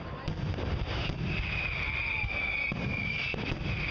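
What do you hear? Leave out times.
Fireworks display: aerial shells bursting and crackling in a dense, irregular run of bangs, with people's voices underneath.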